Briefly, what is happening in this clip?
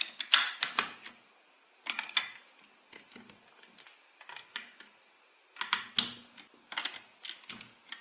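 Large plastic toy building bricks being handled and pressed together.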